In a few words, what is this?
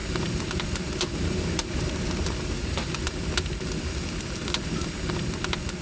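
crackling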